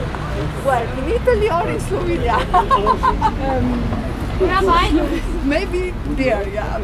Trg Evrope/Piazza Transalpina - Random tourists conversation
Random tourists conversation with one leg in Slovenia and the other in Italy